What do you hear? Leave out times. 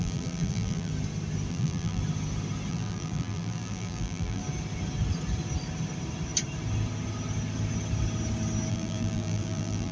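Heavily loaded semi truck running steadily at highway speed: a low, even engine drone with tyre and road noise, and a few faint clicks.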